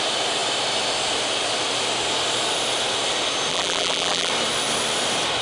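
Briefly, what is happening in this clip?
Hitachi miter saw running with its blade lowered into a Baltic birch plywood sacrificial fence, cutting a 45-degree kerf.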